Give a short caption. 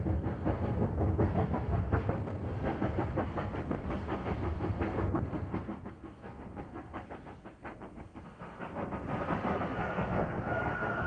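A steam locomotive and its train running past, with a dense rush of exhaust and steady rail clatter.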